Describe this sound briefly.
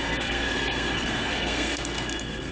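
Steady mechanical drone with a few fixed high tones, like a fan or machinery running.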